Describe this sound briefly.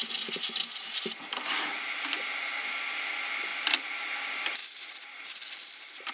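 CNC mill running its spindle with a steady whine as a chamfer mill chamfers the edges of the part's bottom side.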